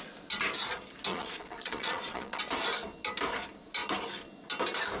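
A metal spatula scraping and clanking against a stainless steel saucepan in quick, irregular strokes, two or three a second, as eggs are scrambled.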